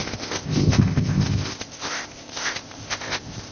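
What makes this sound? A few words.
footsteps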